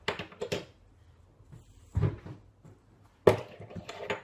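Several short, sharp clicks and knocks of fidget spinners being handled, one of them a metal spinner. The loudest click comes about three and a half seconds in.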